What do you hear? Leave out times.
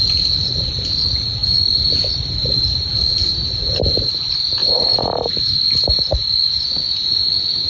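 Steady high-pitched chorus of insects in the woods.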